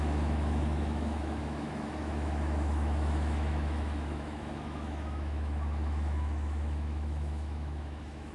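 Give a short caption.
Intercity passenger train rolling past at low speed, a steady low rumble and hum.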